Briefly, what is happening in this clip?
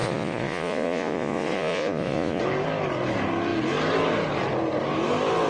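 Sprint car engines running laps in practice, their pitch rising and falling over and over as the drivers get off and back on the throttle through the turns, with several engines overlapping.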